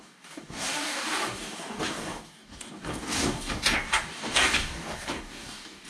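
A soft padded fabric seat cover being handled and fastened onto a boat bench: a run of irregular rustling and scraping noises, loudest between about two and a half and four and a half seconds in.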